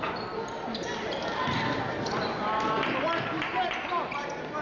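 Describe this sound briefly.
Basketball being dribbled and bounced on a gym's hardwood court during live play, with repeated sharp bounces, short squeaky tones and players' and spectators' voices, echoing in a large gym.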